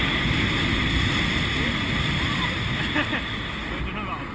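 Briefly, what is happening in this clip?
Loud rushing airflow on the camera microphone as a tandem paraglider flies a fast spiral dive, with a few short rising-and-falling voice exclamations.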